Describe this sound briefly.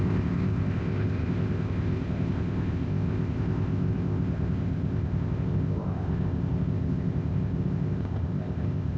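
Autopia ride car's engine running steadily as the car drives along the track, heard from the driver's seat.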